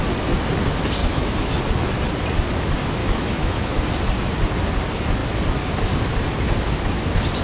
Soundscapes > Nature
20250910 15h00 Gergueil North water spot (Q4)
Subject : Ambience recording from a water source in a northern field at Gergueil. Date YMD : 2025 September 10 starting 15h00 Location : Gergueil 21410 Bourgogne-Franche-Comte Côte-d'Or France Hardware : Zoom H2n XY mode. Weather : Processing : Trimmed and normalised in Audacity.
21410, afternoon, Bourgogne, Bourgogne-Franche-Comte, Cote-dOr, country-side, field, France, garden, Gergueil, H2n, pond, rural, XY, Zoom